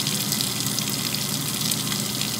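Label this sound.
water tap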